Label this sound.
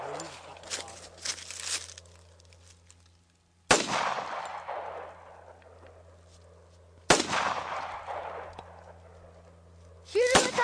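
handgun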